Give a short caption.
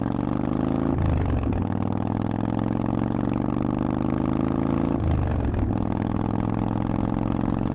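Harley-Davidson Forty-Eight's air-cooled 1200 cc V-twin through Vance & Hines exhaust pipes, pulling up through the gears.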